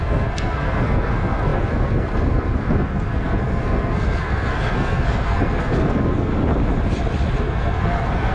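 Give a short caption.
Wind buffeting the microphone of a camera riding along on a bicycle at criterium race speed: a loud, steady low rush of noise. Faint, steady whining tones sit above it.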